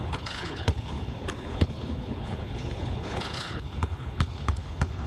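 Basketballs bouncing on a hardwood gym floor: several sharp, irregularly spaced bounces over a steady low hum.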